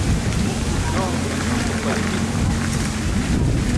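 Steady wind noise on the microphone, with faint voices in the background.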